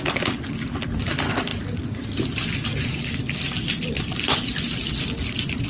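Small candy wrappers crinkling and crackling as pieces of sour bubble gum are unwrapped by hand, with one sharp click about four and a half seconds in.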